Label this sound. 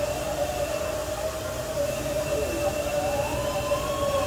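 machinery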